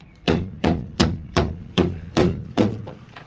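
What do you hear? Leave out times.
Hand sanding block rubbing back and forth over body filler on a steel car bulkhead. Quick, close strokes come first.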